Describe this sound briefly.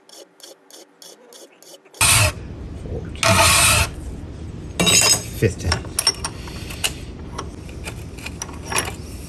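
Hand file rasping across a key blank clamped in a bench vise, thinning each side of the blade.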